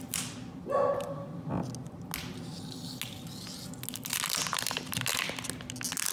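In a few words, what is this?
plastic wrapper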